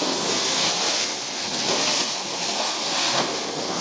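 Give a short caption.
Sea water rushing and splashing along the bow of a moving boat, with wind buffeting the microphone; a steady, unpitched rush that swells and eases a little.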